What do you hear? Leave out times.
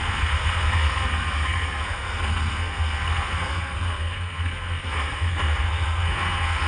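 Wind rushing and buffeting over the microphone of a Honda CBR250R motorcycle at road speed, a dense roar with a low flutter, with the bike's running and road noise underneath.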